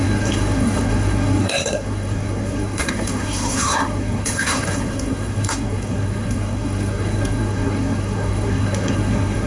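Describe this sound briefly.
Metal spoon stirring a watery vegetable curry in a steel kadhai, knocking and clinking against the pan now and then, over a steady low hum.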